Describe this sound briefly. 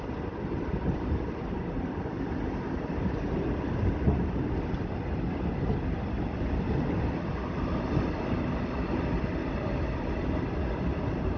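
Seoul Subway Line 8 train running through a tunnel: a steady, dense rumble of wheels on rail.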